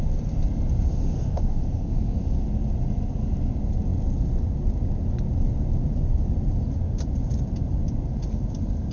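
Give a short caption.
Car interior noise while driving: engine and road rumble.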